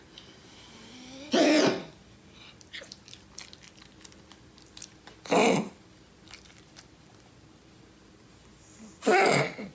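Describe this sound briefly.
Small dog coughing.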